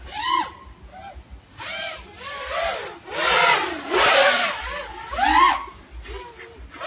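FPV racing quadcopter's brushless motors (Emax RS2205) and propellers revving up and down in repeated swells, each a rising then falling whine, about seven in all. The loudest burst, near the middle, carries a broad rush of propeller noise.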